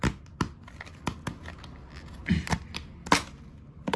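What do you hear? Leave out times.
Clear plastic packaging crinkling and clicking as a metal muzzle brake is pulled out of its plastic tube case, with a run of irregular sharp clacks and crackles.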